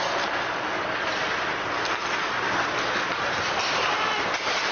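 Steady din of an ice hockey game in a rink: play on the ice and crowd noise blending into a continuous rush, with a few faint sharp clicks.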